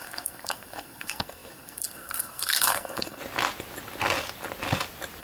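Mouth crunching and chewing a Popworks popped crisp: a run of short crisp crunches, loudest about three seconds in and again near the end.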